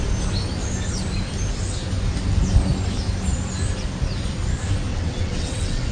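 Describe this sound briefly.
House sparrows and European starlings calling at a feeding pile: many short, high chirps and squeaks scattered throughout.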